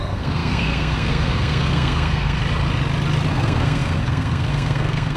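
Steady wind rumble on a helmet-mounted action camera while riding a bicycle through traffic, mixed with the small engines of motorcycle sidecar tricycles running just ahead.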